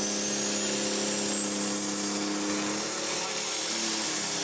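Pro Stock pulling tractor's turbocharged diesel engine running flat out under full load as it drags the sled, with a high turbo whistle climbing steadily in pitch.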